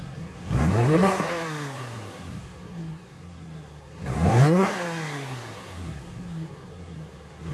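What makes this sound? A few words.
car exhaust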